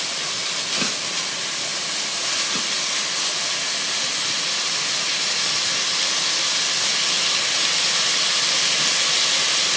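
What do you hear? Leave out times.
Ground beef frying in sesame oil in a pot: a steady sizzle that grows slowly louder as the pan heats, with scattered clicks and pops.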